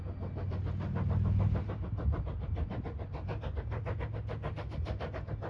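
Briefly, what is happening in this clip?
Steady low rumble of a car driving alongside a train.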